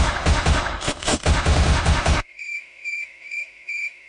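A loud, rapid run of percussive hits stops abruptly about two and a half seconds in. It gives way to crickets chirping in an even rhythm, about three chirps a second, the stock comedy cue for an awkward silence.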